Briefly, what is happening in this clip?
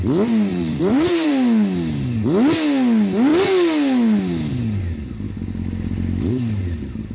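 A 1998 Honda CBR600F3's inline-four revving through an Akrapovič slip-on silencer with the bike standing still. The throttle is blipped.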